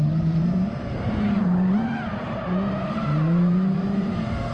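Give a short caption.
Drift cars sliding through corners, their engines revving and tyres squealing, mixed with the whine of a low-flying FPV racing drone's motors; several pitches keep rising and falling with the throttle.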